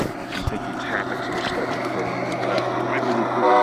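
G scale model diesel locomotive: a steady low hum with scattered small ticks, then a short, loud horn toot about three and a half seconds in.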